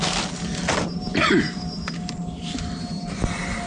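Plastic bread-roll bag rustling and crinkling as it is handled, with a few sharp clicks and a short vocal sound about one and a half seconds in.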